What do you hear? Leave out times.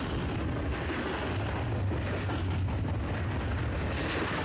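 CSX intermodal freight train's double-stack container cars rolling past close by: a loud, steady rumble of steel wheels on the rails, with a high hiss that swells and fades.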